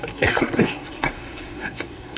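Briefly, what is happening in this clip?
Scattered small clicks, taps and knocks of metal parts and screws being handled as the inside of a mid-2011 Mac mini is put back together and its perforated metal cover plate screwed down over the fan. The sounds come irregularly.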